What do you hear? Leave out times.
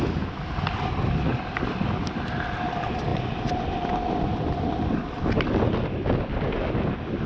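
Kick scooter wheels rolling over rough asphalt: a steady rumble with sharp clicks here and there, and wind buffeting the microphone.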